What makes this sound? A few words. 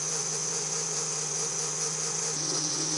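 wire brush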